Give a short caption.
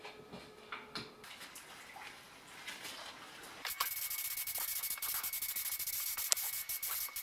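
Compressed-air paint spray gun hissing as it sprays paint in passes.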